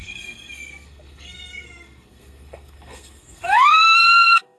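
Cat meowing: two short, faint meows, then one loud meow that rises in pitch, holds, and cuts off abruptly about four and a half seconds in.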